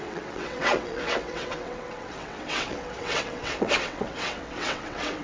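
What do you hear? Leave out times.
Oil paint being worked onto a stretched canvas with a painting tool.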